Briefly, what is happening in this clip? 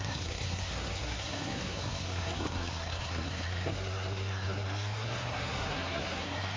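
Willys Jeep engine revving hard and straining as it climbs a steep dirt hill, its pitch rising and falling again and again as the throttle is worked.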